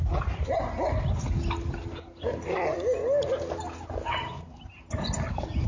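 A dog barking in short repeated bursts, with a brief wavering whine about three seconds in.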